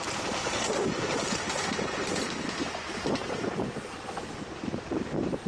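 Train passing along the track, its wheels clattering over the rail joints in a quick, uneven run of clicks.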